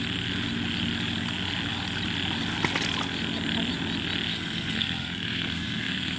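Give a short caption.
Steady rural outdoor background: a high, evenly pulsing chorus of calling frogs or insects over a low, even drone.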